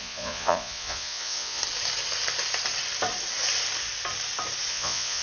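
Diced smoked pork cheek and chopped onion sizzling in oil in a nonstick frying pan, while a wooden spatula stirs them with scattered scrapes and taps. The sizzle grows louder about one and a half seconds in.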